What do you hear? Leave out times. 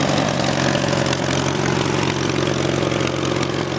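The four-cylinder engine of a 1938 Farmall F-14 tractor running steadily.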